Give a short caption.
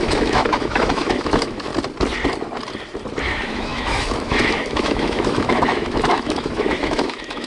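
Decathlon Stilus mountain bike riding fast down a dirt trail: steady tyre and wind rush with constant rattling and knocking of the bike over rough ground.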